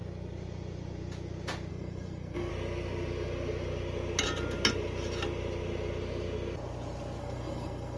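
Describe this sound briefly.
Steady low hum of a small workshop, with a few scattered light clicks and clanks as metal engine parts are handled.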